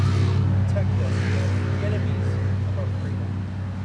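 A motor vehicle engine idling with a steady low hum, under a man's faint speaking voice. A rushing swell about one and a half seconds in is a car passing.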